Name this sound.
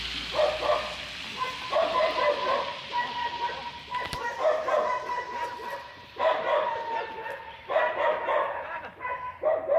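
dog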